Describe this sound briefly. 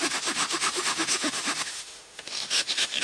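Hand saw cutting through a fallen carob branch.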